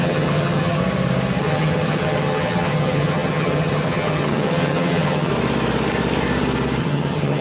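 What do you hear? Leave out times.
Steady low drone of a motor vehicle's engine running, over a haze of outdoor noise.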